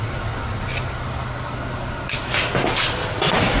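A few faint, scattered clicks from a metal scissor-type fuel line disconnect tool being handled, the loudest near the end.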